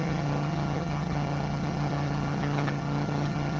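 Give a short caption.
Small gas engine of a 27-ton Champion hydraulic log splitter running steadily.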